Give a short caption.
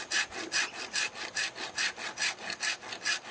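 A hand saw cutting through a green bamboo pole in quick back-and-forth strokes.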